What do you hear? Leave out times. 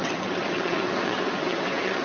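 Thick red chilli sauce bubbling in a wok over a high gas flame.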